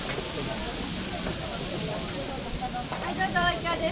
Tokyo, Uedo Park - food alley
a narrow alley with food stalls on one side (cooks making all kind of dishes, frying, steaming, boiling) and picnic tables on the other (all taken by people talking and contemplating nature)